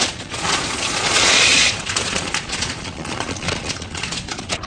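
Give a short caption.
Plastic bags of dry elbow macaroni crinkling and rustling as the pasta is shaken out into a pot of boiling water.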